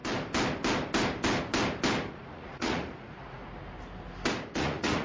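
Mk-38 25 mm chain gun firing single shots about three a second: a run of about eight, one lone shot near the middle, then four more near the end.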